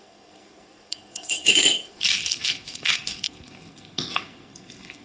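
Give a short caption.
Kitchen work sounds: scattered light clicks and knocks of utensils and containers.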